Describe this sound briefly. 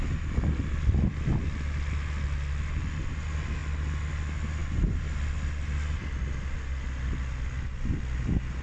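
Timberjack forwarder's diesel engine running as the machine crawls slowly through snow on big tyres.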